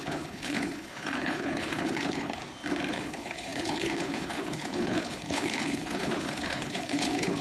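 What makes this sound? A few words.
hand mixer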